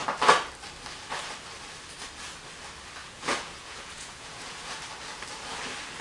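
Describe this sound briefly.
Plastic packing wrap rustling and crackling as a well-wrapped glass hookah base is unwrapped by hand, with three louder sharp crackles.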